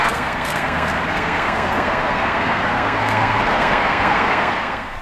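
Steady outdoor background noise: a broad hiss with a faint low hum, fading out near the end.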